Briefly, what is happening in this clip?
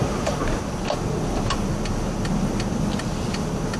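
Car turn-signal indicator ticking at a steady, even rate inside the cabin, over low road and engine noise.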